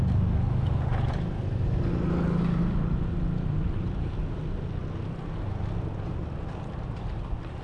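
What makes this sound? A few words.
wind noise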